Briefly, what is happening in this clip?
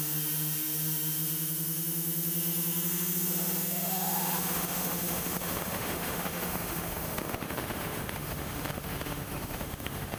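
Multirotor drone's motors and propellers humming steadily, heard from its on-board camera.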